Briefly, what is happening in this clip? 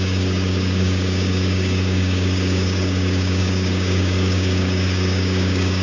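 International Harvester 956 XL tractor's six-cylinder diesel engine running steadily as it pulls a reversible plough across the field.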